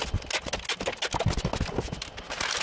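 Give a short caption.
Bubble wrap and plastic packaging crinkling and rustling while a cardboard shipping box is handled, with many quick crackles and light knocks.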